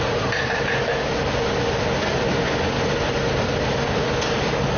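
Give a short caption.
Countertop blender running at full power, crushing ice into a coffee frappé with milk, espresso and frappé powder.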